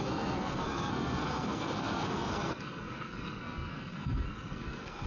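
Canister camp stove burner roaring steadily under a boiling pot of crawfish. The roar drops abruptly to a quieter rush about two and a half seconds in, and there is a single knock about four seconds in.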